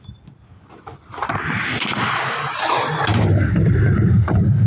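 Skateboard wheels rolling on steel skatepark ramps. A rolling noise builds after about a second and turns into a loud low rumble for the last couple of seconds, with a few sharp clacks of the board, then stops abruptly.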